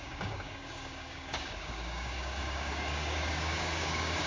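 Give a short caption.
Side-loader garbage truck's diesel engine running and revving up while its automated arm lifts and empties a wheelie bin.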